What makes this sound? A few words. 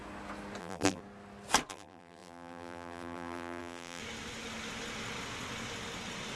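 car tailgate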